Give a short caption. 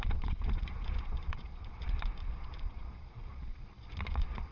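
Mountain bike riding down a grassy dirt trail, heard from a camera on the rider's own bike or helmet: a steady low rumble of wind and tyres on the microphone, with sharp knocks as the bike jolts over bumps.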